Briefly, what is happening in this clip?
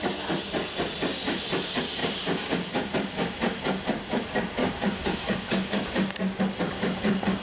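Steam locomotive working a passenger train away from the station, its exhaust beating in a steady rhythm over a continuous hiss.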